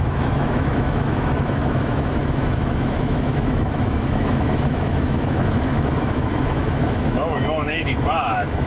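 Steady road and wind noise inside the cab of a 2000 Chevy S-10 pickup converted to electric drive, cruising at freeway speed. A brief voice is heard near the end.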